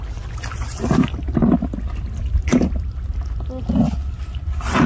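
About five short wet splashes and squelches in shallow muddy water, spaced a second or so apart, as the mud and water are stirred up.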